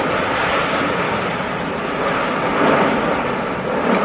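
Lava pouring from the breached main cone of the Cumbre Vieja volcano: a steady, rushing rumble that swells briefly about three seconds in and again near the end.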